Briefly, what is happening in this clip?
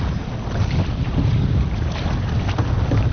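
Strong wind buffeting the microphone with a constant low rumble, over water splashing and slapping around an outrigger canoe's hull and paddles as it is paddled through chop.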